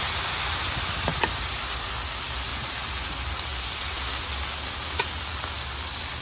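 Corn tortillas dipped in birria consommé sizzling on a hot flat top griddle: a steady hiss with a few faint pops.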